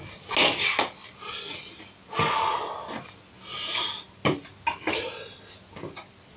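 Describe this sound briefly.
A man's sharp, forceful exhalations in bursts during kicking practice, mixed with several sharp smacks and foot thumps.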